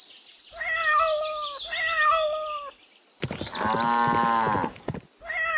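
Kitten meowing: three short, high, slightly falling mews about a second apart, with a longer, lower call in the middle. A few high falling whistle tones come at the start.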